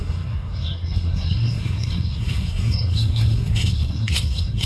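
Small hand trowel scraping and crunching into garden soil a few times near the end, with birds chirping throughout over a steady low rumble.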